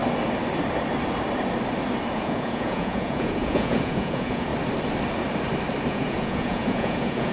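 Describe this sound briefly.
Passenger train running up a steep grade, heard from an open coach door: wheels rumbling and clattering on the rails, loud and echoing inside tunnels.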